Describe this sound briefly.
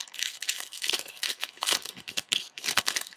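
A trading-card pack's wrapper being torn open and crinkled by hand.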